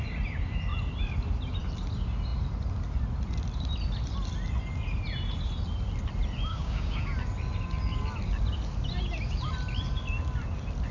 Soundscapes > Nature
A recording at RSPB Sandwell Valley, Birmingham. Morning.
ambience, birds, field, recording, rspb